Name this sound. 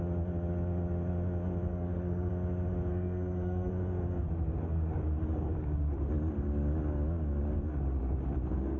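motorcycle engine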